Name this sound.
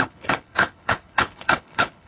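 card shuffling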